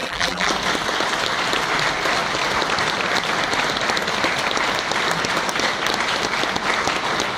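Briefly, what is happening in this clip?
Audience applauding.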